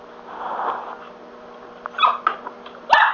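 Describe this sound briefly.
Cocker spaniel puppy barking excitedly at a spin mop.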